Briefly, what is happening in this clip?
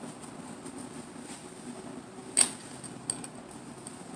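Scattered clicks and clatters of small hard plastic toy pieces being handled on a tabletop: the broken shell pieces of a Smashers toy egg being fitted back together. A few short clusters of clicks come with quiet pauses between them.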